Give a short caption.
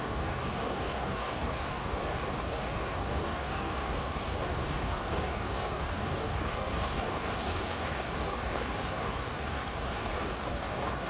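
Shallow creek water rushing and splashing over a rock ledge in a small riffle, a steady, unbroken rush.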